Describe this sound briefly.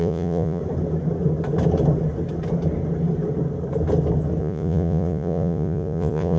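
Electric tram running along narrow-gauge track: a steady rumble and motor hum.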